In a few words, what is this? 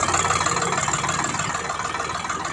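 engine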